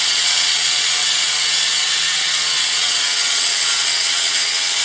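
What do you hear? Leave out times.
Corded angle grinder with a flap disc spinning up and grinding rust off a steel axe head: a steady high motor whine with the hiss of the abrasive on the metal.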